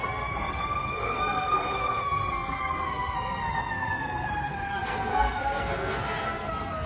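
Fire truck siren wailing: its pitch rises a little over the first couple of seconds, then falls slowly and steadily, over the hum of city traffic. A brief low thump comes about five seconds in.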